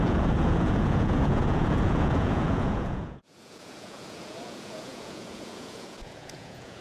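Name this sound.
surf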